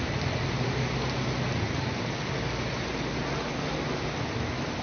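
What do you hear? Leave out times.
Heavy rain pouring onto a wet street and pavement, a steady dense hiss.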